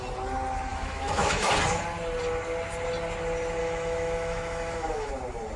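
A truck crane's diesel engine runs steadily, with a loud crash about a second in as the tipped crane drops back onto its wheels. Near the end the engine's pitch falls away.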